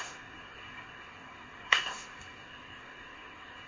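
A steel spoon clinks twice against steel dishes, about two seconds apart, each with a short ring, as egg filling is scooped out of a stainless steel bowl.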